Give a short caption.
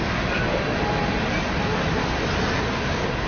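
Freight train of coal hopper cars rolling past at steady speed: a continuous rumble and wheel-on-rail noise, with the Union Pacific locomotive at the rear of the train drawing closer.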